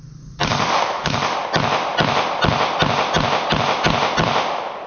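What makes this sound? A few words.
pistol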